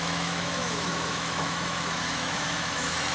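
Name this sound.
excavator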